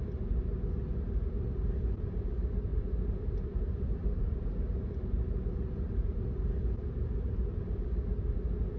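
Steady low road and tyre rumble heard inside the cabin of a moving 2021 Tesla Model 3, an electric car.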